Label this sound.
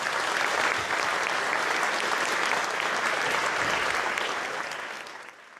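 audience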